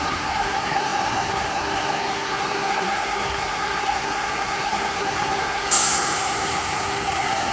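Class 323 electric multiple unit standing at the platform, its equipment humming steadily with a faint steady whine. About six seconds in comes a sudden hiss of released air, typical of the train's air brakes, fading over a second or so.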